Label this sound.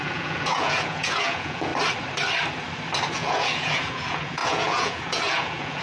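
spatula stirring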